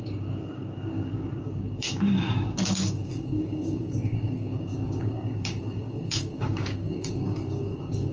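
Irregular sharp clicks and cracks as pliers grip and bite at the hard horned shell of a water caltrop (ling kok) nut, the two loudest about one and a half and two and a half seconds in.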